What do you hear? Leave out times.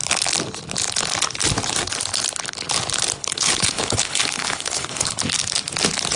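Clear plastic wrapper crinkling as it is pulled and torn off a GAN 356 XS speed cube: a dense, unbroken run of crackles.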